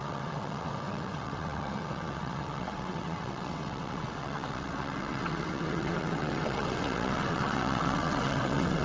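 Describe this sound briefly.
Motor vehicles passing out of sight.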